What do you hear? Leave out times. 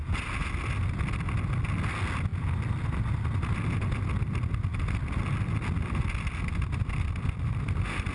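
Freefall wind rushing over a helmet-mounted camera's microphone: a loud, steady rumble and hiss.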